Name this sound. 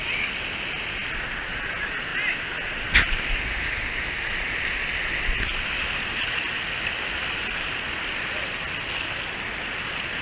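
creek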